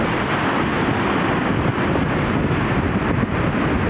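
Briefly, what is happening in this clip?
Heavy storm surf breaking and washing in, with strong wind buffeting the microphone; a loud, steady noise without let-up.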